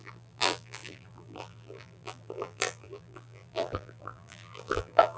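Close-miked chewing of a mouthful of fresh lettuce, in short irregular crunches. The crunches grow louder near the end, mixed with the clicks of metal chopsticks against the grill plate.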